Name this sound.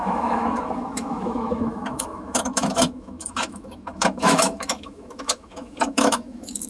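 door lock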